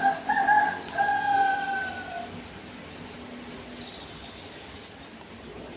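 Rooster crowing once: a drawn-out call of about two seconds that droops at the end, over a low steady road-noise hum.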